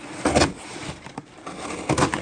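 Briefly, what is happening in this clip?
Cardboard shipping box being cut open along its packing tape with a small utility blade and its flaps pulled open by hand: irregular scraping and rubbing of cardboard and tape, with several sharp knocks as the box is handled.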